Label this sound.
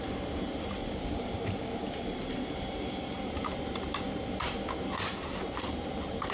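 laptop cover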